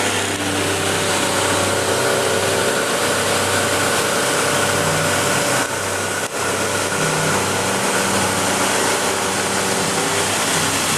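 Milling machine's end mill cutting an aluminium plate: the spindle and cut make a loud, steady machining noise with sustained whining tones, dipping briefly about five and a half seconds in.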